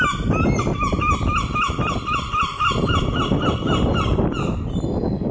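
A gull calling, a long run of quick repeated notes, about five a second, that fades out about four and a half seconds in. Under it is the low rumble of a Southern Class 377 electric multiple unit pulling into the platform.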